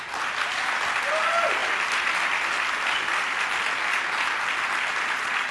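Audience clapping steadily, with a single short call from a voice in the crowd about one and a half seconds in.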